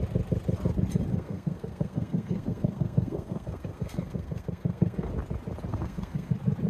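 Small inboard boat engine running at idle with a steady, fast low thumping, about five or six beats a second.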